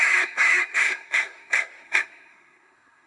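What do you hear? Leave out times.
A loud run of about seven mallard-type duck quacks in quick succession, each a little weaker than the last, after a few fainter quacks.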